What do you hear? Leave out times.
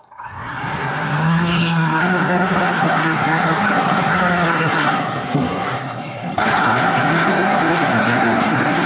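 Diesel engines of a loaded Ashok Leyland tipper lorry and a JCB 3DX backhoe loader running hard under load as the loader's bucket pushes the lorry out of deep mud.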